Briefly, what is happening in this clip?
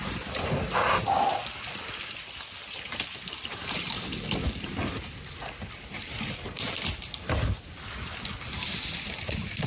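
Elephants stripping and chewing bark from a felled marula trunk: irregular crunching, rustling and snapping, with a few sharp cracks.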